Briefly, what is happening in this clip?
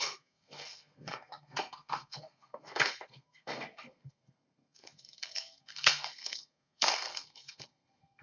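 Foil wrappers of Upper Deck Credentials hockey card packs being handled and torn open, in a run of short irregular crinkles and rips.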